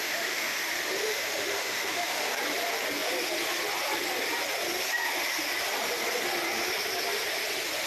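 Steady rush of water falling down a rock face from a waterfall, with faint voices beneath it and one brief tap a little over halfway through.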